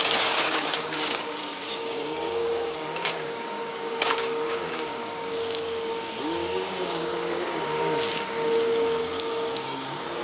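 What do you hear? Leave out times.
Vacuum cleaner running on a rug, with a steady high motor whine and a lower hum that rises and falls.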